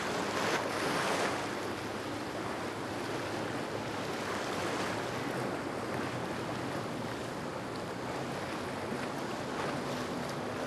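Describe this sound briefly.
Waves and boat wake washing, with wind buffeting the microphone and the steady drone of a Cabo Express sportfishing boat's engines underneath.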